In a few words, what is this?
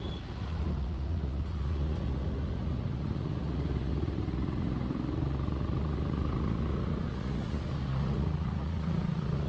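motorcycle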